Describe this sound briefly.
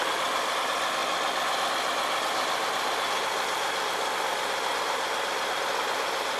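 The Case IH 3594's 8.3-litre six-cylinder turbo diesel running steadily, with a constant high whine over the engine note.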